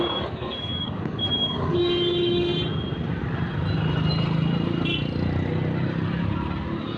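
Busy street traffic: vehicle engines running under a steady hubbub, with short high-pitched horn toots near the start, again a little under two and a half seconds in, and once more near the end.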